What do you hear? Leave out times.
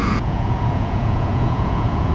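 Running noise of a Hokuriku Shinkansen train heard from inside the carriage: a steady low rumble and hiss, over several short clips that change level abruptly.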